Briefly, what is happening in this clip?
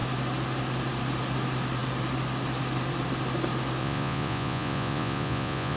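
A steady low hum under an even hiss, with a faint high steady tone, unchanging throughout.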